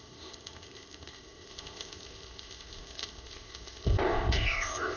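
Wood fire crackling, with scattered sharp pops over a low steady rumble; about four seconds in, a single loud thud breaks in.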